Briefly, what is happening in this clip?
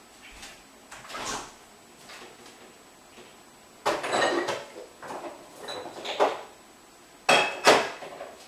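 Scattered clinks and clatters of hard objects at irregular intervals, a few ringing briefly.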